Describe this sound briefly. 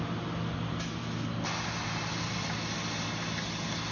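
Montex automatic sewing unit running, its overlock sewing heads and belt conveyors making a steady mechanical hum with a dense high whir on top.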